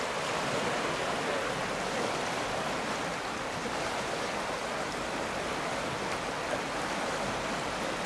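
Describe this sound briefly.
The River Stour in flood after heavy rain, its swollen water rushing and churning in turbulent standing waves, a steady, unbroken rush of moving water.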